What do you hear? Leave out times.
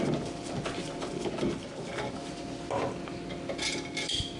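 Screwdriver backing out the metal mounting screws of a wall light switch: scattered small metal clicks and scrapes, over a steady low hum.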